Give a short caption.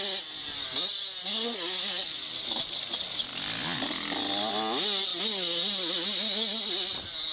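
Yamaha 85cc two-stroke motocross bike's engine, heard from on board, revving up and falling back over and over as the rider works the throttle and gears around the track.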